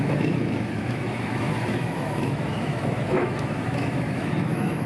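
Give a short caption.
Street traffic: cars and motorbikes driving past in a steady rumble of engines and tyres.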